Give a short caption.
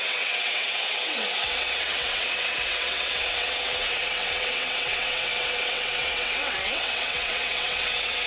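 Revlon One Step Blowout Curls hot-air curling wand running on its medium heat setting: a steady rush of blown air with a high whine from its fan motor, coming on at once and holding level throughout.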